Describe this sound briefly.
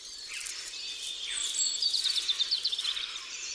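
Field ambience of birds chirping and insects trilling.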